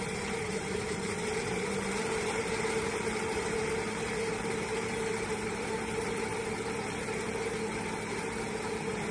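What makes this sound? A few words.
blender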